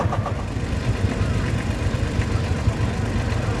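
Vintage tractor engine running at low speed, a steady low pulsing beat.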